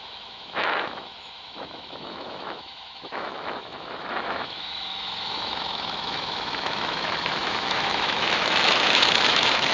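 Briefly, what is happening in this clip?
Wind noise on a motorcycle's action-camera microphone during a ride.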